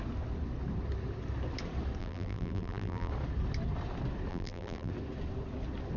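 Steady low rumble of a boat at sea, with wind on the microphone and a few light clicks from handling the fishing rod and reel.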